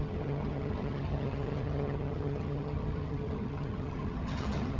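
Steady low rumble of a motor vehicle running, with a thin steady hum over it that stops about four seconds in.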